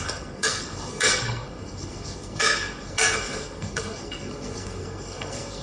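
Spoon clinking against a stainless steel cooking pot while stirring: several sharp clinks with a short ring, the loudest in the first three and a half seconds, then a few fainter taps.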